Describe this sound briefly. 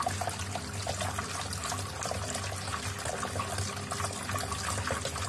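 Small tabletop water fountain running: water trickling and splashing steadily down a styrofoam cascade tower into its basin, with a low steady hum underneath.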